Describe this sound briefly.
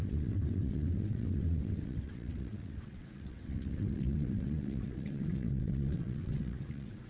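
Steady rain falling.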